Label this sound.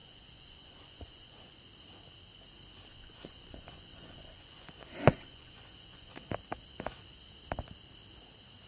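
insects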